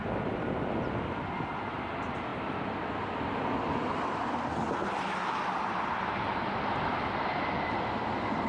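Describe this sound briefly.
Jet engines of a Qantas Airbus A380 (Rolls-Royce Trent 900s) as the airliner lands and rolls out on the runway.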